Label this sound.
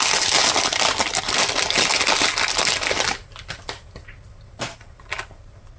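plastic wrap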